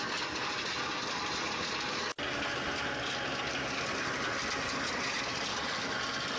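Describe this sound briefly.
Tractor-mounted, PTO-driven stone crusher working a stony field: the tractor engine runs under load while the crusher's rotor grinds stones in the soil, making a steady, dense mechanical noise.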